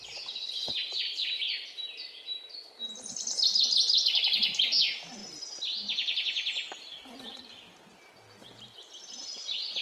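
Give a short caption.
Birds chirping in bouts of rapid, repeated high notes, with quieter gaps between bouts.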